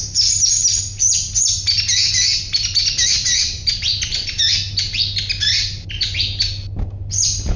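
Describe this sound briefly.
Caged sogon (sogok ontong) bird singing in fast, high, chattering trills, phrase after phrase with only short breaks: the lively non-stop singing that keepers call gacor.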